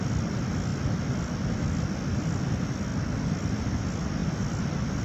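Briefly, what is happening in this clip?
Steady low roar of water pouring over a waterfall, with a faint steady high-pitched tone above it.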